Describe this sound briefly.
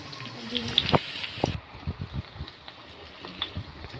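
Paneer cubes sizzling in oil in a nonstick frying pan, with the spatula tapping and scraping the pan as the cubes are turned.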